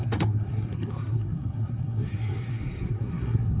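Inside a moving car: a steady low engine and road rumble as the vehicle rolls along slowly, with a few light clicks in the first second.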